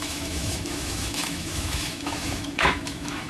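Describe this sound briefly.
A knife and fingers cracking and scraping a coarse salt crust off a salt-baked chicken on parchment paper: irregular crunching, scraping and paper rustling with scattered clicks of the knife.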